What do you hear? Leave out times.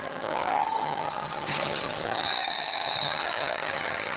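Indoor volleyball play in a reverberant sports hall: the ball is struck and bounces repeatedly, and sneakers give short high squeaks on the court floor several times. Players and spectators call out throughout.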